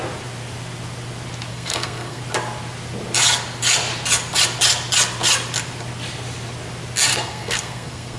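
Socket ratchet on a long extension running a bolt into a motorcycle engine. There are two short ratcheting strokes about one and a half seconds in, then a quick run of about seven, then two more near the end.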